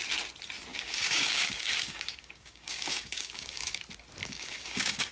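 Tissue paper crinkling and rustling as shoes are handled in a shoebox, loudest at the start, then fainter on-and-off rustles.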